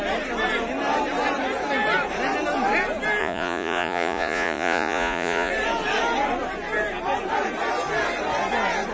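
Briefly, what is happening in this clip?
A large crowd of many voices talking and calling out over one another at once, a loud, unbroken din with no single voice standing out.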